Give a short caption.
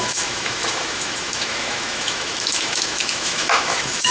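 Hands squeezing and rubbing crumbly flour-and-water dough in a glass mixing bowl: faint rustling and squishing.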